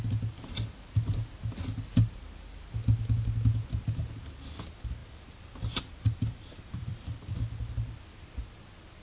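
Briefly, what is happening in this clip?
Typing on a computer keyboard: irregular runs of key presses with short pauses between them.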